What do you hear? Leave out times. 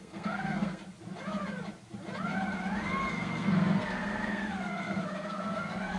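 Handi Quilter Simply Sixteen quilting machine stitching, its motor hum and whine rising and falling in pitch as the stitching speed changes.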